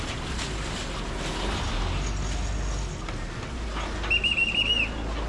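A river ferry's engine rumbles steadily as the boat holds at the pier. About four seconds in comes a short trilled blast on a pea whistle, the kind Chao Phraya boat crews blow to signal the helmsman while docking.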